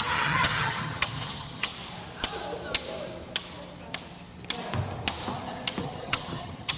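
Double dutch jump ropes slapping a hardwood gym floor in a steady rhythm, two ropes alternating, with louder slaps about every half second and softer ones in between. A jumper's feet thud on the floor in places, and voices chatter in the background.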